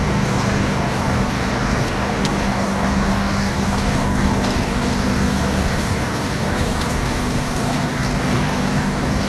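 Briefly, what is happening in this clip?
Steady industrial machinery hum of a shipyard dry dock: a constant low drone with a fainter higher tone over a wash of noise, with a few faint clicks.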